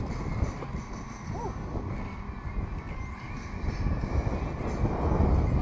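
Uneven low rumble of wind buffeting the microphone over open-air ambience, with a brief faint chirp-like glide about one and a half seconds in.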